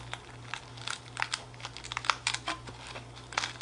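Long metal tongs working through dry moss and cork bark to pull out a tarantula's shed molt: a run of small, irregular crinkles and clicks.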